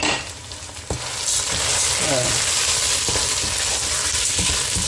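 Raw rice being stirred into sizzling onions and tomato paste in a non-stick frying pan with a wooden spatula: a steady sizzle with the scrape and rustle of grains, setting in about a second in. Right at the start come two sharp knocks, the loudest sounds.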